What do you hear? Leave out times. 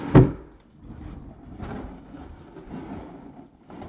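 Cardboard boxes being handled and shifted on a table: irregular knocks, thuds and cardboard scraping.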